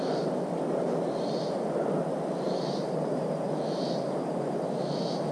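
Steady rushing noise of the forest, with a short raspy animal call repeating at an even pace about once every second and a bit.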